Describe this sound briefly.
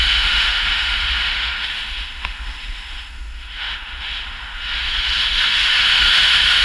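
Skis carving down a groomed piste.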